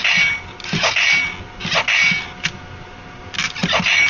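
The arm-swinging action mechanism of a 12-inch talking Archer action figure being worked by hand, giving four short plastic mechanical bursts about one a second.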